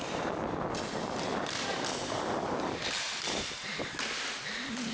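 Roller hockey play heard from a skating player's camera: inline skate wheels rolling on the rink floor under a steady rushing noise, with several sharp knocks of sticks and puck.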